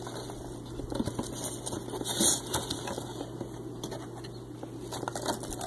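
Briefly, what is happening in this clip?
Foam packing peanuts rustling and clicking as a hand digs through them.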